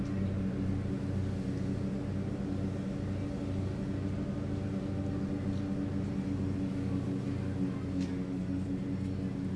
Poznan, Jana III Sobieskiego housing estate - lawnmower action
a soccer field has its grass trimmed. man riding a tractor lawnmower back and forth. kids playing in a nearby kindergarten. (sony d50)
Poznań, Poland